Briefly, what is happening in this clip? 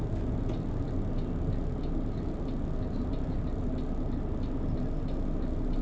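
Volvo B12BLE bus running, heard from the driver's side: a steady low rumble from its DH12E six-cylinder diesel, with a steady buzz from a faulty display.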